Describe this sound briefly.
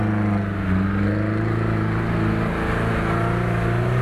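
Off-road 4x4 engine revving hard under load as its wheels spin in mud, the pitch climbing and dropping again and again.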